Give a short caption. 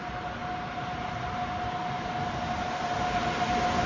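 Electric-hauled ÖBB EuroCity train running into the station.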